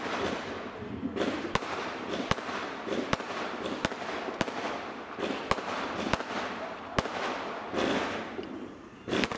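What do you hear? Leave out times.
Aerial firework shells bursting in a rapid series of bangs.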